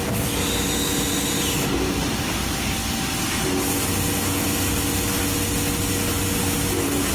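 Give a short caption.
NV5000 vertical machining center drilling bolt holes in bent steel cable-band parts: a steady spindle hum over the hiss of coolant spray.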